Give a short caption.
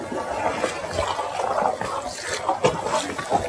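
Water lapping and trickling close by, an uneven wash with a few faint ticks.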